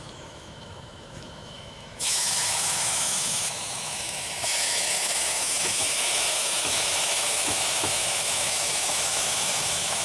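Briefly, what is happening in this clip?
Food frying in a pan.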